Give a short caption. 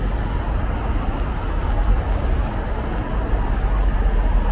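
Steady city traffic noise on rain-wet roads: a low rumble of engines with tyre hiss, swelling a little now and then as vehicles pass.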